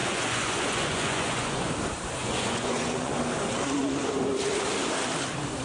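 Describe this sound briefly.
Jet ski engine running hard, its pitch dipping and climbing again several times, over the hiss of spray and choppy water.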